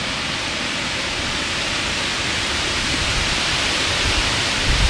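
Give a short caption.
Heavy rain and wind of a severe thunderstorm: a steady hiss that grows gradually louder as the downpour intensifies.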